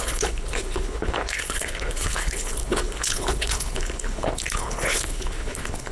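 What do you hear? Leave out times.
Close-miked eating: crunching bites into glazed fried chicken drumsticks and chewing, a dense run of irregular crackles and clicks.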